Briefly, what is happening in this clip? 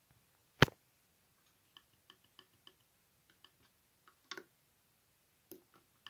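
Small tactile push-buttons on a dosimeter's circuit board clicking as they are pressed to scroll through the menu.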